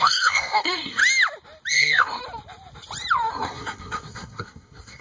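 Dog whining: a string of high calls, each rising and then falling in pitch, about four of them in the first three and a half seconds.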